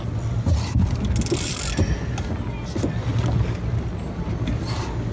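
Boat engine running with a low, steady hum, with a few short knocks, the loudest about a second in.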